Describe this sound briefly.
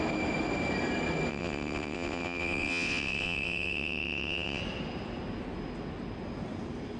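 Moscow metro train braking as it runs into the station.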